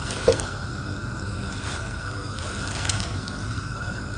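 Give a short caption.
Handfuls of chopped collard greens dropped into a pan of broth: faint rustling of the leaves, with a few soft taps.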